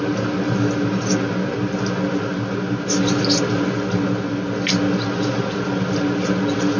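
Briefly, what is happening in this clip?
Foil wrapper of a Knorr stock cube crinkling and crackling as it is picked open by hand, in scattered small crackles.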